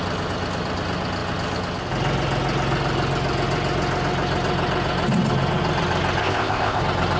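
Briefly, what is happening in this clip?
Compact loader tractor's engine idling steadily.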